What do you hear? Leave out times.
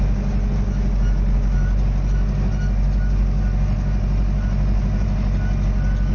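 Ursus 1014 tractor's turbo diesel engine running steadily, heard loud and close from the driver's seat.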